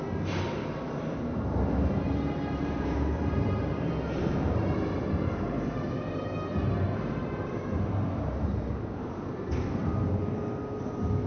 lobby during a concert of giant sand at wassermusik festival
the city, the country & me: august 5, 2011